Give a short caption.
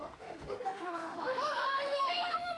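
Many children's voices chattering over one another, a continuous overlapping babble of kids talking and calling out with no single clear speaker.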